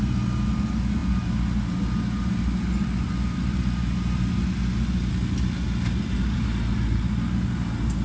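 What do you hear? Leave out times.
Kubota tractor's diesel engine running steadily.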